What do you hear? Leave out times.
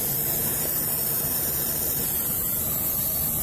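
Steady hiss over a low, even hum of running HVAC equipment.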